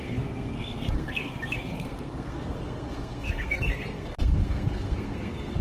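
Outdoor background with small birds chirping: two short runs of chirps, about a second in and again past the middle. Low rumbling comes in during the second half.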